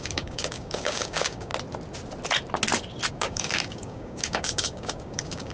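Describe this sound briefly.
Small plastic packets of Swarovski crystal rhinestones crinkling in the hands, and the crystals clicking and tapping into a clear plastic compartment tray: scattered sharp clicks and rustles, sometimes several in quick succession.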